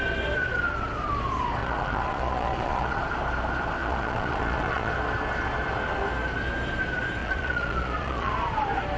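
Emergency siren wailing: a high tone held for several seconds, then sliding down in pitch and snapping back up, twice, over steady background noise.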